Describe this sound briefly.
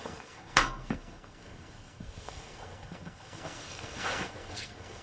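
Household knocks and thuds.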